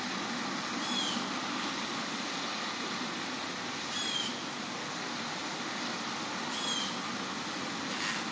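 A short, high call that falls in pitch, repeated three times about three seconds apart, over a steady wash of background noise.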